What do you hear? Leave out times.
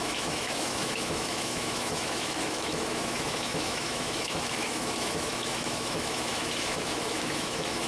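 Frigidaire dishwasher running its wash motor, water spraying and swishing inside the closed tub over a steady motor hum. This is the wash-heat step of the diagnostic test cycle, with the wash motor and heating element both switched on.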